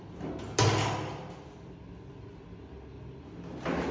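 A sudden sharp thump about a second in, and another thump near the end, with a low steady hum underneath.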